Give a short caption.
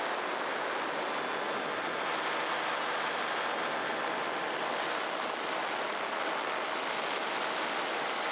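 Paramotor engine and propeller running steadily in flight, mixed with rushing wind noise.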